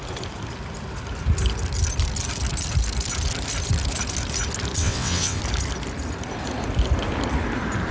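Metallic jingling and rattling from a recumbent trike riding over cracked asphalt, strongest from about one and a half to five and a half seconds in, with a few short low thumps.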